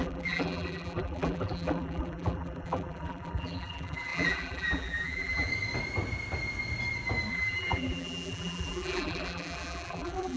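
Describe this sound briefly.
Six-car Tobu Skytree Line electric commuter train running into the platform. Its wheels click over the rail joints.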